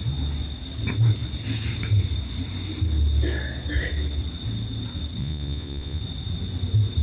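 Crickets chirping steadily in a fast, even pulsing trill, with irregular low rumbling bumps underneath.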